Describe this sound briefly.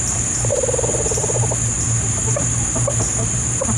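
A flock of chickens clucking while feeding.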